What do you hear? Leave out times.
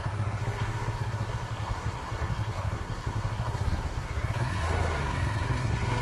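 Motorcycle engine on a sidecar tricycle loaded with sacks.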